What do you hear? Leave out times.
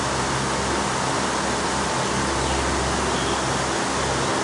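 Steady hiss of room and recording noise.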